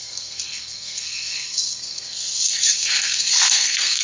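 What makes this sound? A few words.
plastic sack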